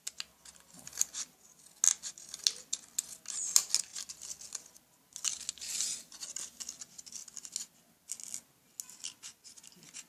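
Medium-sized pointed scissors snipping through a thin plastic PET bottle bottom: a rapid, irregular run of sharp snips, with a crackle of the plastic being handled about halfway through.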